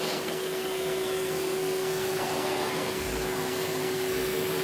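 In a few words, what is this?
vacuum cleaner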